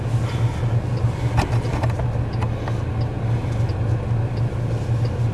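Steady low hum inside a stationary minivan's cabin, with a few faint clicks about one and a half seconds in.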